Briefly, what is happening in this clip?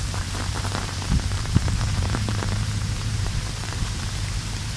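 Steady rain falling, with many scattered sharp taps of drops landing close by over a low rumble.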